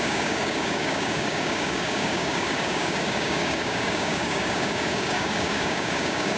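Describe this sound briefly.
Waterfall: a loud, steady rush of falling water with no breaks or changes.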